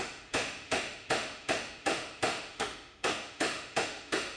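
Hammer striking a length of 1/4-inch square stock used as a punch, driving the pin out of the gearshift linkage. About a dozen sharp blows, evenly paced at roughly two and a half a second, each ringing briefly before the next.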